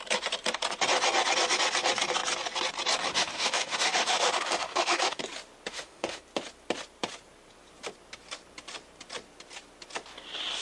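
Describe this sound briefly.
Ice scraper scraping frost and ice off a car window.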